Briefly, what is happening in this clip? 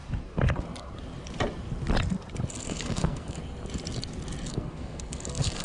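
Conventional saltwater fishing reel being cranked and handled right at the camera.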